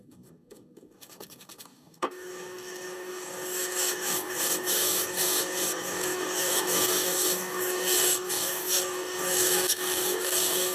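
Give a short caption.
Wood lathe motor running with a steady hum while a tool scrapes the sumac workpiece.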